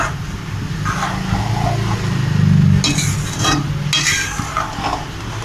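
A slotted metal spoon stirring vermicelli payasam in an aluminium pan, with about six short scrapes and clinks against the pan; the sharpest comes about four seconds in. A steady low hum runs underneath.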